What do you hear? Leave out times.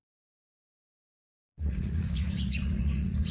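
Wild birds chirping and calling, many short chirps, over a low rumble of wind on the microphone.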